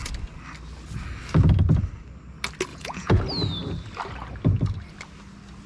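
Kayak paddle strokes: the blade dips and pulls through the water three times, about one and a half, three, and four and a half seconds in, with a few light knocks of the paddle. A short falling whistle sounds about three and a half seconds in.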